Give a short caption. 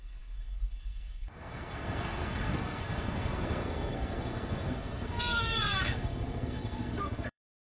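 Motorcycle engine heard from the rider's own camera while riding, with road and wind noise.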